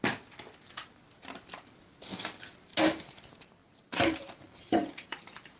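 An old wooden door and its wooden bolt being worked: a series of about six irregular wooden knocks and scrapes, the loudest about two and a half seconds in.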